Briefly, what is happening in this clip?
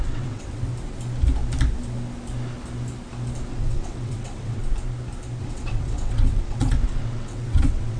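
Scattered computer mouse clicks, irregular and faint, from clicking and dragging a hair-comb brush, over a steady low hum.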